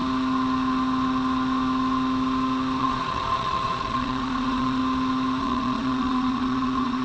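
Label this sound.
electric motor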